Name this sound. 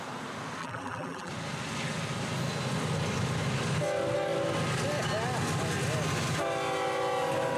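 diesel locomotive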